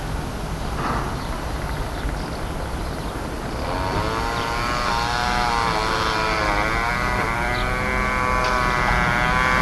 Poznan, balcony - crickets and lawn mower
a whole field behind the apartment building swarmed with crickets. a lawn mower to the right. morning city ambience.
Poznan, Poland